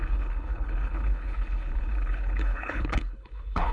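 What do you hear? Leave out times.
Loud wind buffeting on the microphone of a camera on a fixed-gear bicycle riding fast through city traffic, with tyre and traffic noise underneath.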